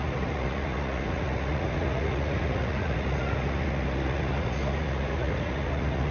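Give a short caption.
Trains standing at a station platform.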